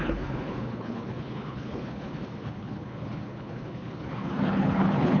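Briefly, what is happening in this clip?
Heavy military vehicle engines running as the vehicles drive, in several shots cut together.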